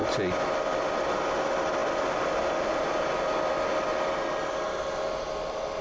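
Steady hiss with a faint, even whine running through it, easing off slightly toward the end.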